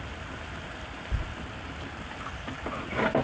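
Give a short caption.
Sugar syrup boiling in a stainless-steel saucepan: a faint, steady fizzing of bubbles.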